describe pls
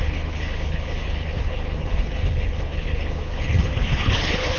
Sound effects > Other mechanisms, engines, machines
clip auto (8)
Avensis, Auto, Toyota